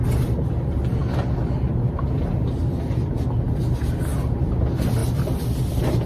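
A puppy gnawing a marrowbone, with faint irregular scraping and crunching, over a steady low hum.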